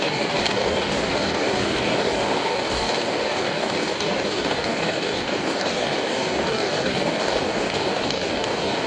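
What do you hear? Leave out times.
Buell 1125R V-twin motorcycle cruising at a steady speed: the engine's drone mixed with a constant rush of wind and road noise over the bike-mounted camera, with no gear changes or revving.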